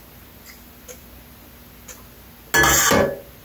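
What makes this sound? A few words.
clock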